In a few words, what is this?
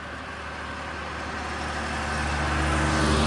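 bus engine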